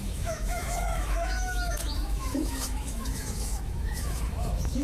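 A rooster crowing once in the background, one drawn-out call of about a second and a half, followed by a sharp click about two seconds in.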